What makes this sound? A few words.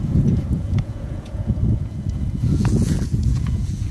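wind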